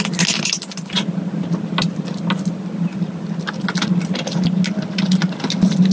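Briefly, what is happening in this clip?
Close-up eating sounds of soy-marinated raw crab and rice: chewing and crunching of crab shell, with scattered small clicks of a spoon on a bowl. A steady low hum runs underneath.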